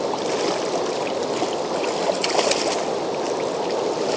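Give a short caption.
Fast river water rushing around a small open boat: a steady hiss of current, with a few faint knocks.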